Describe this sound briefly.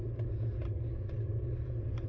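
Steady low rumble of wind and road noise on a handlebar-mounted camera as a road bicycle rolls along a paved path, with small rattling clicks scattered throughout.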